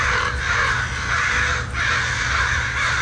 Soundscapes > Nature
Murder of crows 09/10/2024
Murder of crows
fall, birds, birdsong, bird, field-recording, rural, nature